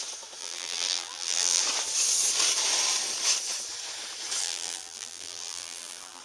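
Skis carving and scraping across packed snow: a hiss that swells and fades several times as the turns are made, loudest about one and a half to three and a half seconds in.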